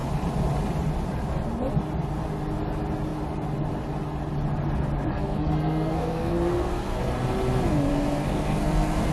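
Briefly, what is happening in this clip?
2016 Porsche 911 GTS's flat-six engine heard from inside the cabin on track.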